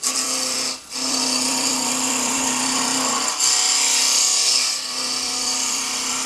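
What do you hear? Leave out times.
A wood lathe spins a small spindle blank while a gouge cuts it, making a steady, hissy cutting sound. The cutting breaks off briefly several times as the tool is lifted from the wood.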